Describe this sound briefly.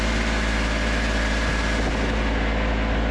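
Lincoln Ranger 300 DLX engine-driven welder running.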